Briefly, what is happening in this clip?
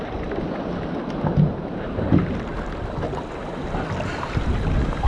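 Wind on the microphone and water moving around a small boat, with a few light knocks.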